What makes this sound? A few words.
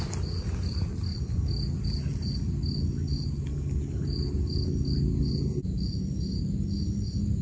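insects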